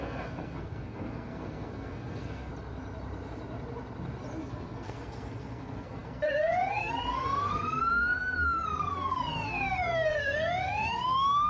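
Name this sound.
fire engine siren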